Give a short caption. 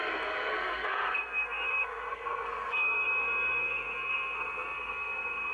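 CB radio receiver in upper sideband on the 27.555 MHz calling frequency, its speaker giving steady band noise and static with no station coming through.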